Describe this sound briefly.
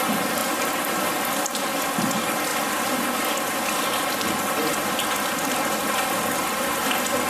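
Steady artificial rain from an installation's sprinkler system pattering on a corrugated metal roof and splashing into water.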